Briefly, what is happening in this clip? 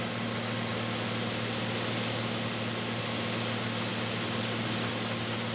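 Piper light aircraft's piston engine and propeller heard from inside the cockpit on final approach: a steady, even drone over rushing airflow, with no change in power.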